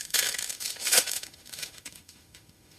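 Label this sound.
card pack wrapper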